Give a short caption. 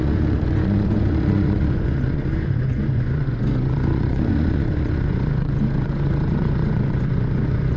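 Motorcycle engine running steadily on the move, with wind and road noise over the microphone.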